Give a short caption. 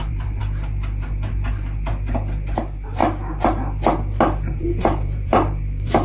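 Chef's knife chopping fresh parsley on a wooden cutting board.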